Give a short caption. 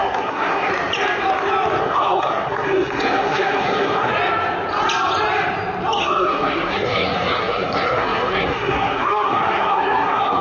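Basketball game in an echoing gym: a ball bouncing on the hardwood and shouting voices.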